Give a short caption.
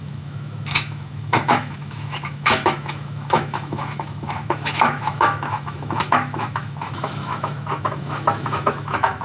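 Hand screwdriver driving stainless steel screws through a metal door keeper into an aluminum door jamb.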